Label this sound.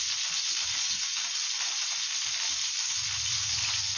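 frying chicken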